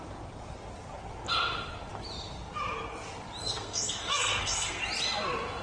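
Cheetah chirping: a string of short, high-pitched chirps, a few spaced out early and then several in quick succession about four seconds in.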